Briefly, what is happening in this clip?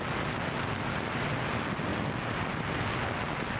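Steady rush of wind over an RC plane's onboard camera in flight, with the plane's motor and propeller humming underneath.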